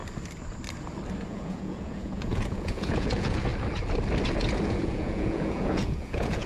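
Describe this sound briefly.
Mountain bike rolling fast down a dirt singletrack: tyres running over packed dirt, with rattles and knocks from the bike over bumps.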